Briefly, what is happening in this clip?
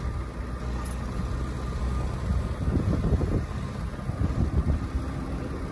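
Car driving slowly along a street, heard from inside the cabin.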